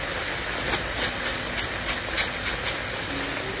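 Coconut-milk curry sauce simmering in a skillet: a faint steady hiss with small bubble pops scattered through it.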